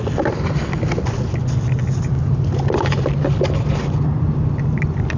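Plastic wrap and foam packing rustling and crinkling in short bursts as a bobblehead is pulled out of its packaging, louder for a moment about three seconds in. A steady low hum runs underneath.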